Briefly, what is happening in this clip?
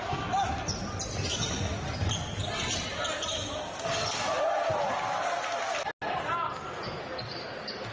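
Live basketball game sound in a large indoor hall: crowd voices and shouting, with a ball bouncing on the court.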